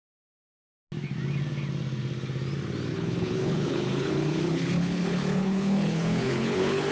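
Ducati 1199 Panigale's 1198 cc Superquadro V-twin, breathing through a Termignoni exhaust, running with its wet clutch, with no dry-clutch rattle. The sound cuts in suddenly about half a second in and runs loud and steady.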